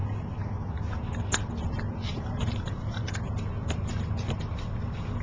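Corgi puppies chewing treats and nosing over newspaper: a run of small irregular crunches, clicks and paper crinkles, with one sharper click about a second in.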